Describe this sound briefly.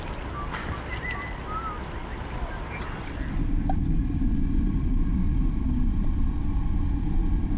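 Open-air ambience with wind noise and a few faint short whistles.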